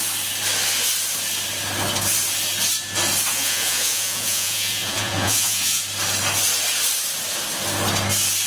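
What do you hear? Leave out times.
Quad seal bag vertical form-fill-seal packaging machine running: a steady loud hiss, strongest in the highs, broken by frequent short clicks, over a low hum.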